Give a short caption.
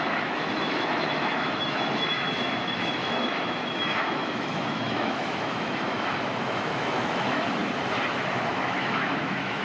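2007 Bombardier Challenger 300's two Honeywell HTF7000 turbofans at takeoff power.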